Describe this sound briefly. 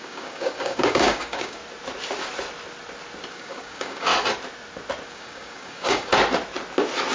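A cardboard shipping box being handled and slit open with a craft knife: the blade scrapes through packing tape, and the cardboard rubs and knocks against a tabletop in irregular bursts, with a few sharper knocks. A faint steady hum runs underneath.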